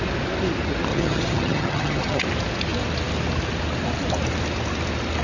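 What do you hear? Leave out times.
Steady harbour water lapping and trickling.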